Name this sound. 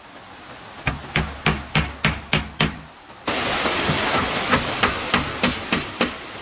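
hammer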